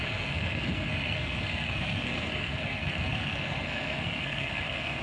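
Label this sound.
garbage truck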